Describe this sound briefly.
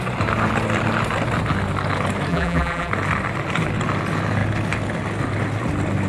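Outdoor ambience: a steady low mechanical hum with the rumble and rattle of wheeled suitcases rolled over concrete.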